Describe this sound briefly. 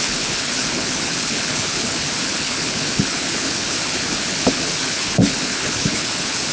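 Steady rushing of the Burgbach waterfall, a tall stream of water falling down a rock face onto boulders. A few short sharp knocks stand out above it.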